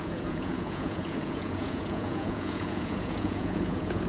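Motor boat's engine running steadily under way, with the wake water churning and rushing behind the stern.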